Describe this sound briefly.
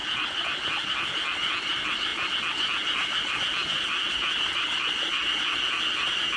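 A dense, steady chorus of small animals calling in rapid pulsing trills.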